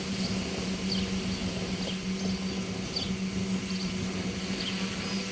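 Electric motors and propellers of a multirotor tricopter in flight, humming at one steady pitch. Short high chirps sound over the hum about once a second.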